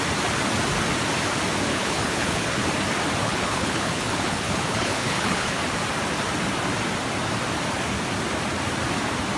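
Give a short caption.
The flooded Loing river rushing and churning in muddy white water: a steady, even roar of water.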